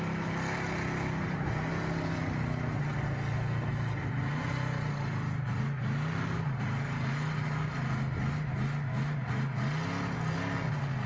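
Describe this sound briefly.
Car engine revving hard, its pitch rising and falling again and again during a burnout, over the noise of rear tyres spinning and squealing on concrete.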